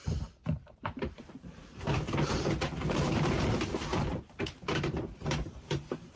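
Shopping bag and clothing rustling and crinkling as a top is rummaged out of the bag. It is loudest for a couple of seconds starting about two seconds in, with scattered crackles before and after.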